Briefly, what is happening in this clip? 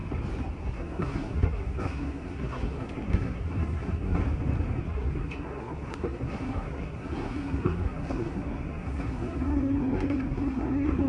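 Vintage railway carriage rolling along jointed track, heard from an open window: a steady rumble with scattered clicks from the wheels over the rails.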